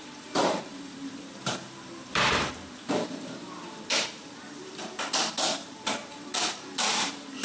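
A string of about a dozen sharp, irregular knocks and clatters, the loudest about two and a half seconds in and again about seven seconds in.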